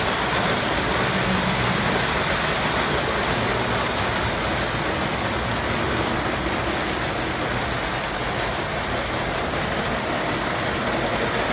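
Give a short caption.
Model freight train running on layout track.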